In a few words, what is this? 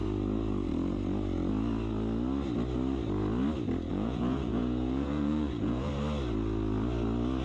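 dirt bike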